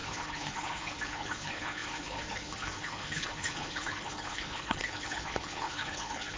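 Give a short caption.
Fish tank water trickling and bubbling steadily over a low steady hum.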